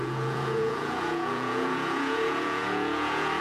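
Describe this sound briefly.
Engine running under load on a SuperFlow engine dynamometer during a test pull: a steady, loud engine note whose tones shift and waver as the run goes on.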